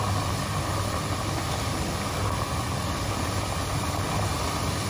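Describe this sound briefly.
Battered hon-shimeji mushrooms deep-frying in a pot of hot oil: a steady sizzling of furiously bubbling oil.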